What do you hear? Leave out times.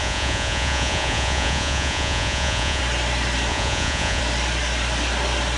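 Steady hiss over a low hum, with no distinct events: background noise of the room and recording.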